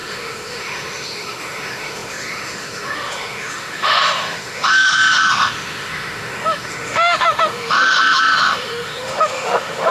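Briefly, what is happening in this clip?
Geese honking.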